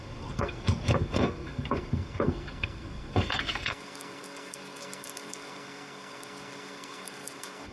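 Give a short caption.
Glass cups and kitchenware clinking and knocking on a kitchen counter: a busy string of sharp taps and clatters.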